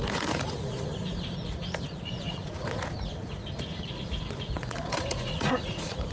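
Leaves and branches of a durian tree rustling, with a brief louder rustle about half a second in and two sharp snaps near the end, the second the loudest. Faint high chirps sound behind.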